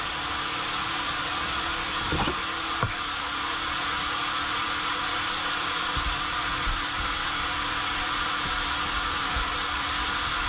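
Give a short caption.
Coin-operated car wash vacuum running with a steady rush of air and a steady hum, broken by occasional knocks.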